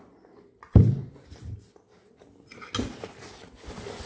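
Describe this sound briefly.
Metal fork and serrated knife clinking and scraping on a ceramic plate while cutting up a breaded cutlet: a long, irregular string of sharp clinks, with close-up chewing in between.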